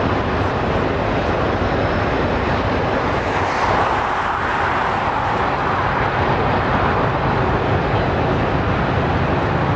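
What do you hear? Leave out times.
Canadian Pacific intermodal freight train rolling by: a steady rumble of double-stack container cars on the rails, with a few faint, brief high tones on top.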